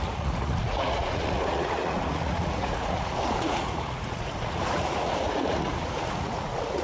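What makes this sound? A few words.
wind and waves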